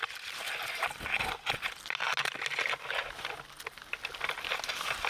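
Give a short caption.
Footsteps crunching and snapping through dry undergrowth.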